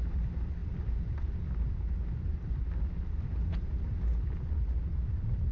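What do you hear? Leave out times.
Wind from the bicycle's forward motion rumbling steadily on the action camera's microphone, with the ride's rolling noise underneath and a few faint ticks.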